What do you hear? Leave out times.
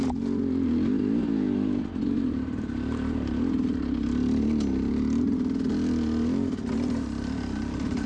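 Two-stroke dirt bike engine under way on rough ground, its pitch rising and falling constantly as the throttle is worked on and off.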